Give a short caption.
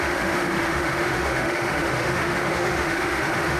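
Countertop blender motor running steadily at full speed, puréeing cooked lentils with onion, garlic and cream into a velouté.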